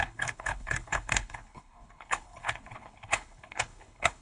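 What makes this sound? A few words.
radio switch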